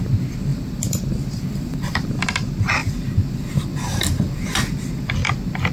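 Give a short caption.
Computer mouse clicking irregularly: single sharp clicks and quick double clicks scattered throughout, over a faint low steady hum.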